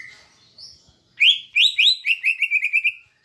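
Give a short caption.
Greater green leafbird (cucak ijo) singing loud, varied phrases.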